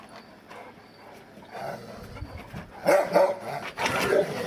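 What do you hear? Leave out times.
Newfoundland dogs play-fighting.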